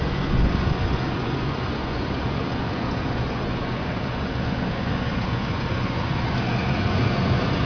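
2000 GMC Sierra's 6.0-litre Vortec V8 idling steadily, heard close up over the open engine bay. A smooth idle with no knocks or other noises.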